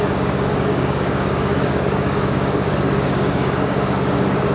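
Steady low hum of a pond aerator's pump, with the hiss of its spraying water. A short high chirp repeats about every second and a half.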